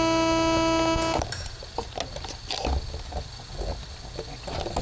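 DJI Phantom quadcopter's motors idling on the ground with a steady hum, cutting off with a click about one and a half seconds in. Scattered clicks and knocks follow as the drone is handled.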